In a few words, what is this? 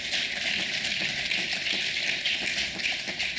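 applause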